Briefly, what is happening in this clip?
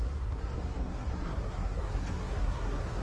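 Wind buffeting the microphone over a boat's low engine rumble and water churning along the hull.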